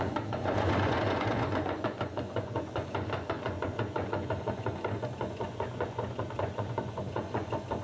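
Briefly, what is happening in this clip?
Cast-metal meat grinder crushing popping-candy chocolate: a continuous grinding and rasping that pulses steadily.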